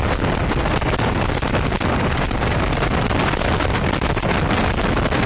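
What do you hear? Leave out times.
Steady, loud wind rush and low road rumble on a microphone mounted outside a car at highway speed.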